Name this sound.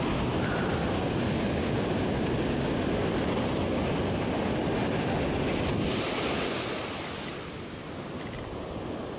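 ocean surf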